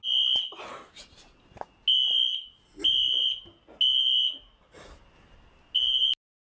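Fire alarm sounding: loud, high-pitched beeps in groups of three with a longer pause between groups, set off by smoke from a smoke grenade. It cuts off abruptly near the end.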